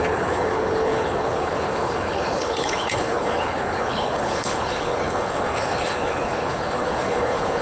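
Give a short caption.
Steady outdoor background noise with a faint low hum, light bird chirps, and a few sharp clicks.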